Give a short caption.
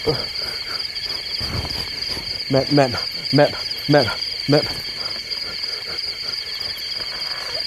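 Crickets chirring in a steady, high, even trill.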